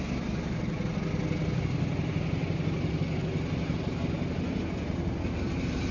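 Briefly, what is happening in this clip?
KAI CC203 diesel-electric locomotive's engine idling.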